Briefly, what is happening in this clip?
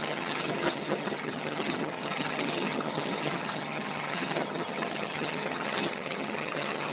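Wallis autogyro's piston engine and propeller droning overhead.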